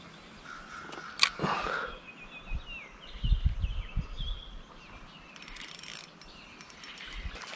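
Outdoor ambience with a few short bird chirps. A sharp click comes about a second in, and a run of low thumps follows around three to four seconds in.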